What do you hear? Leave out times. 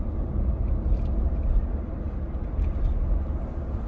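A car driving on the road: steady low rumble of tyres and engine, with a few louder thumps.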